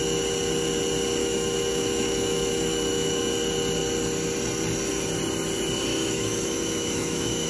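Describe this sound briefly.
Haas TM2 CNC mill running with its spindle turning at a steady speed: an even whine of several steady tones over a hum.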